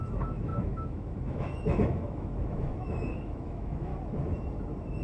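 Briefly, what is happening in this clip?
Vande Bharat Express electric train running, heard from inside the coach: a steady rumble of wheels on rails with faint, brief high whines, as the train crosses a river bridge.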